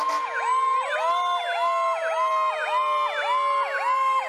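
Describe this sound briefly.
Several emergency-vehicle sirens sounding at once as a parade of sheriff's vehicles and fire trucks passes.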